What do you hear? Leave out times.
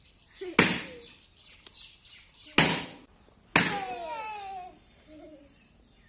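Latex party balloons bursting one after another: six sharp pops, irregularly spaced.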